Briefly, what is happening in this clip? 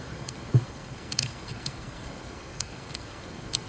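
Scattered light clicks and taps of small laser-cut plywood model-kit parts being handled and fitted together.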